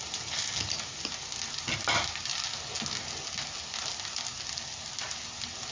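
Cauliflower fritters frying in butter and oil in a nonstick pan: a faint, steady sizzle with many small crackling pops. One sharper click stands out about one and a half seconds in.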